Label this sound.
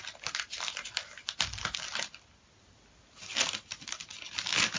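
paper bag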